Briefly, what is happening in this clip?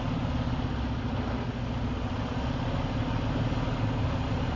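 Semi-truck diesel engine running steadily as the tractor backs under a trailer to couple.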